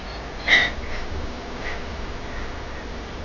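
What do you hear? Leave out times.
A baby kitten's small sounds.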